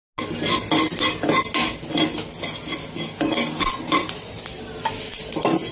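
A spoon stirring and scraping cumin seeds around a nonstick pan as they dry-roast, giving irregular clinks and scrapes against the pan.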